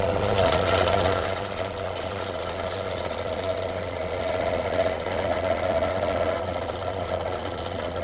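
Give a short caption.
Benchtop drill press motor running with a steady hum while a 7 mm bit drills through a walnut pen blank. The level swells and dips a few times as the bit cuts.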